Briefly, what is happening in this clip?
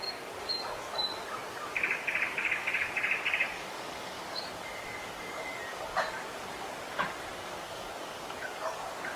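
Small songbirds singing in a garden: scattered short chirps and calls.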